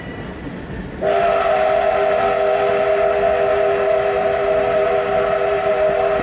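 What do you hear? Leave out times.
Steam whistle of Canadian Pacific G5a 4-6-2 No. 1201 sounding four blasts of several notes at once.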